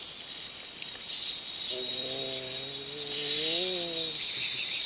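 Steady high-pitched chorus of insects buzzing, with a man's long drawn-out "oooh" rising slightly in pitch from about two seconds in to past four seconds.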